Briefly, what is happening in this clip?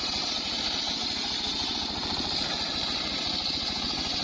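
Homemade engine-driven circular sawmill running steadily with a high whine.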